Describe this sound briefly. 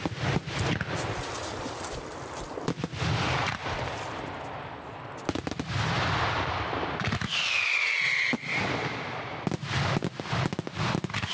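Daytime fireworks display: a dense, continuous barrage of aerial shell bursts and crackling.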